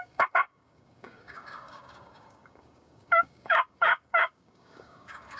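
Wild turkeys calling close by: a pitched call and two quick notes just after the start, then a loud run of four rapid notes a little over three seconds in.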